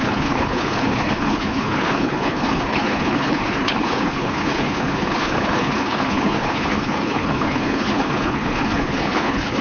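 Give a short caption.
Large drum shop fan running steadily.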